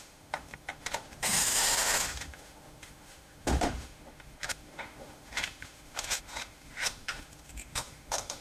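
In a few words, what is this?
power drill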